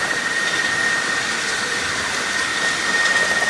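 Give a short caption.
Steam locomotive Energie 507 running in with its train and passing close by.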